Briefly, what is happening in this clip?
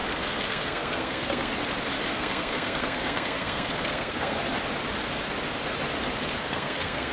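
Heavy rain falling steadily, a dense even hiss of downpour with faint crisp drop ticks scattered through it.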